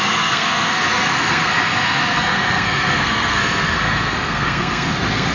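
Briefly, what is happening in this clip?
Airbus A330-300's twin Rolls-Royce Trent 700 jet engines running as the airliner rolls along the runway, a steady jet whine and rumble.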